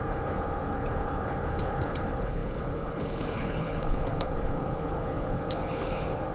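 Scattered clicks of a computer mouse, a few in quick succession, with brief rustles between them, over a steady faint hum.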